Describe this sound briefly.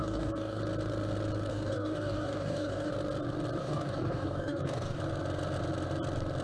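Ural sidecar motorcycle's flat-twin engine running at steady road speed, with wind and road noise.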